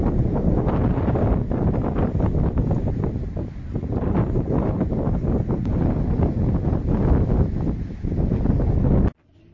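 Strong wind buffeting the microphone in gusts, a heavy low rumble that cuts off abruptly near the end.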